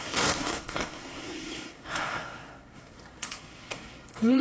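Foil cereal inner bag crinkling and rustling as it is pulled open and handled, with a loud crackle about half a second in and a sniff into the bag. Near the end a short hummed vocal sound rises and falls in pitch.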